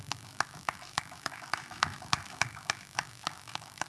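Press photographers' camera shutters clicking in a rapid, irregular flurry, about four to five clicks a second.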